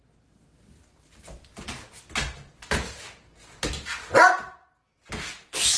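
A Doberman barking in a series of short barks, with a burst of hiss near the end.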